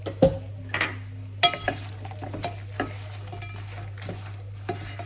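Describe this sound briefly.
Fried chicken pieces tipped from a metal bowl into a hot pan of sauce and stirred with a wooden spatula.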